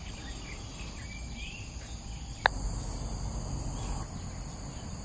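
Steady high-pitched insect drone over a low outdoor rumble, with a few faint short bird chirps in the first half and a single sharp click about two and a half seconds in.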